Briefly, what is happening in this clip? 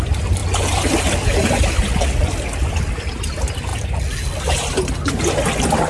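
Small waves lapping and trickling against shoreline rocks, over a steady low rumble.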